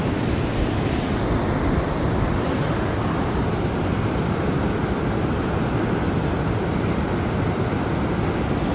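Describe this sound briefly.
A river rushing through whitewater rapids: a steady, unbroken rush of water.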